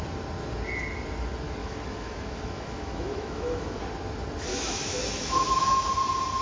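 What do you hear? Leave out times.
Tangara electric train standing at an underground platform with a steady low rumble.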